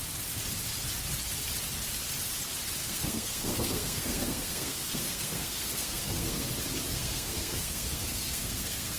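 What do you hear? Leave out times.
Steady rain from a rain-and-thunder ambience track, with low rolls of thunder swelling up several times.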